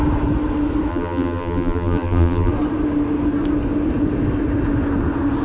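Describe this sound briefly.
Motorbike engine running at a steady cruising speed, a constant drone with no change in pitch, with wind rumbling on the microphone.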